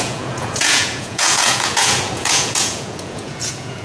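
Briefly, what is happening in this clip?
Irregular clicks, knocks and short scrapes of hands handling a styrofoam block, plastic strip and bottle-cap wheels on a tiled floor.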